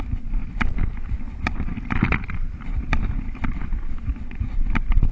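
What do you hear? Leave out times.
Mountain bike ridden fast down a dirt singletrack: a steady rumble of tyres and wind noise, broken by frequent sharp clicks and rattles from the bike over bumps.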